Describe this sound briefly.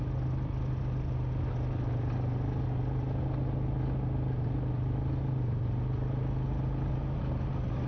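A 2001 Honda Recon 250 ATV's single-cylinder four-stroke engine running steadily under way on a dirt trail, its engine note holding even throughout.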